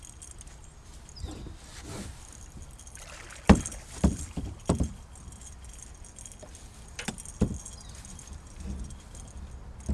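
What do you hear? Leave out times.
Sharp knocks and thumps on an aluminum jon boat's hull while a hooked catfish is brought alongside and landed.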